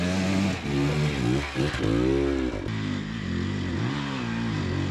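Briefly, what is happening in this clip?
Two-stroke enduro motorcycle engines, chiefly the KTM 300 EXC TPI under the camera, revving up and down unevenly as the throttle is worked in short bursts on a steep, rutted off-road climb.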